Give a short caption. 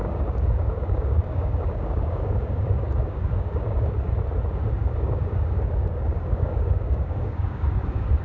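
Bass boat running at speed over choppy water, heard as a steady rushing roar with heavy wind buffeting on the microphone.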